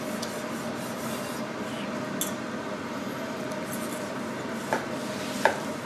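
A knife sawing back and forth through a crusty roast pork on a wooden cutting board, a rasping rub, with a few sharp clicks of knife and carving fork, the sharpest near the end. A steady hum runs underneath.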